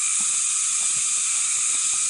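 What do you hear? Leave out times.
A steady, high-pitched hiss, level throughout, with faint irregular taps and knocks beneath it.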